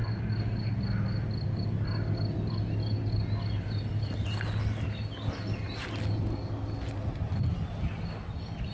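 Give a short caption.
A cricket chirping in a steady, even rhythm, with birds calling now and then over a low steady hum.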